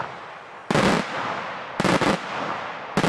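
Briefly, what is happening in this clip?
Daytime aerial fireworks.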